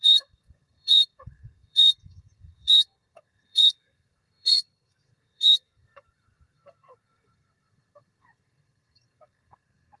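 Grey francolin calling: a series of eight loud, sharp, high-pitched calls, evenly spaced a little under a second apart, ending about five seconds in.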